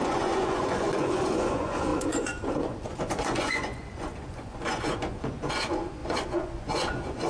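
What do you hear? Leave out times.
Tubing and wires being pulled hand over hand out through the wingtip of a Cessna 172's aluminium wing, rubbing and scraping inside the wing in repeated short rasps.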